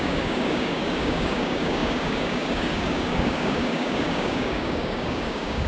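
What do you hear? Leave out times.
Steady rushing of a small river flowing over a shallow riffle.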